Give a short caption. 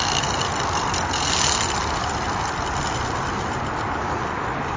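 Mikado Logo 600 SE electric RC helicopter flying, its rotor blades whooshing over a steady high motor whine, loudest as it comes in low and close. After a brief falling whine it lands and the rotor spins down.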